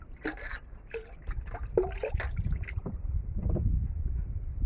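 Water trickling and splashing as it is poured from a plastic bottle into a steel pot of curd being churned, with a few small clicks and knocks.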